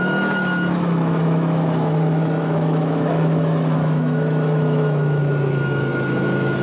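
Audi TT race car's engine running at low, steady revs as the car rolls slowly past, its pitch easing down slightly over the last few seconds.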